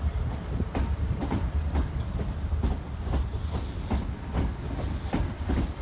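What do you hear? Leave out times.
High-speed passenger train passing.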